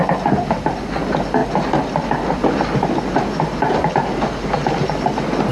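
Plastic wheels of a child's tricycle clattering and rattling along a hallway floor, a fast irregular run of clicks. A low steady hum comes in near the end.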